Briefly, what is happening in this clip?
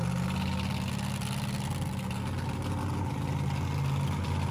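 A 1,500-horsepower competition monster truck engine revving hard, its pitch swinging up and down.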